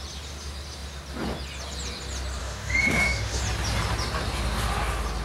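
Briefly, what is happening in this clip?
Birds chirping in short, quick falling calls over a quiet, steady background hum.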